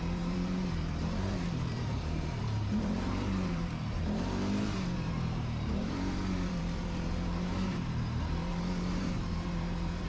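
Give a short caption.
CFMoto CForce 450L ATV engine running under way, its revs rising and falling again and again as it is throttled.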